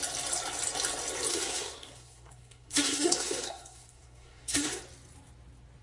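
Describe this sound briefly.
Toilet flushing.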